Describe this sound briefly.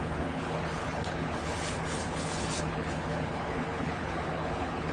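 Electric fans running with a steady hum and whoosh, over which a paper inner sleeve rustles in several short bursts as a vinyl record is slid out of it.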